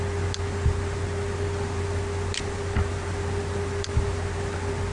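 Computer mouse button clicking three times, each sharp click followed shortly by a softer knock, over a steady low hum.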